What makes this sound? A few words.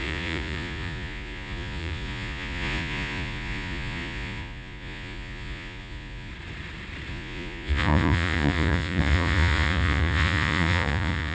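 sailboat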